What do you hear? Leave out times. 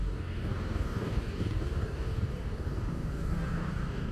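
Street traffic.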